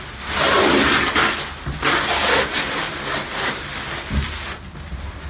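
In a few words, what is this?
plastic film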